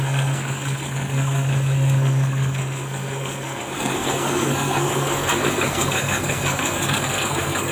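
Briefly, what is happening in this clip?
30 hp multicrop thresher running under load with crop being fed in.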